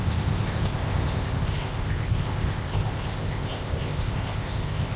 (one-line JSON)
{"title": "Beach Castle Resort, Longboat Key, Florida, USA - Beach Castle Resort Fountain", "date": "2021-03-22 18:46:00", "description": "Evening recording near Beach Castle Resort fountain", "latitude": "27.41", "longitude": "-82.66", "altitude": "8", "timezone": "America/New_York"}